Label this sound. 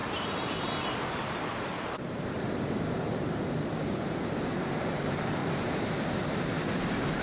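ocean waves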